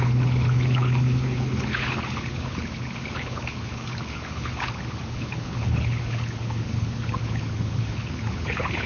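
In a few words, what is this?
ocean water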